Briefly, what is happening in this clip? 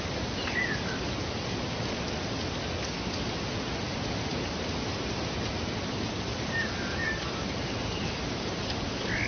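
Steady rushing water, an even hiss.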